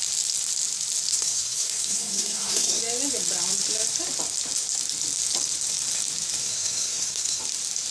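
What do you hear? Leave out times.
Ghee sizzling steadily under an onion paratha on a hot tawa; the sizzle starts suddenly as the paratha is turned over onto the ghee. Now and then a wooden spatula clicks and scrapes on the griddle.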